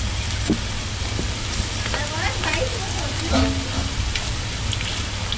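Bread-and-onion pakoras deep-frying in hot oil in a pan: a steady sizzle with scattered small pops and crackles.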